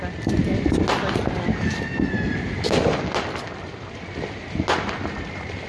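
Fireworks and firecrackers going off around the neighbourhood: a string of sharp bangs at irregular intervals, the loudest about a second in, near three seconds and near five seconds.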